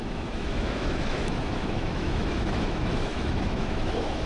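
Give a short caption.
Wind rushing over the microphone of a motorcycle riding at road speed.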